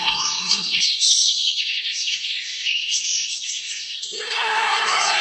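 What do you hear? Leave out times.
Livestock bleating a few times.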